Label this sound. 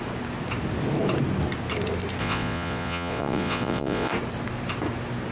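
clock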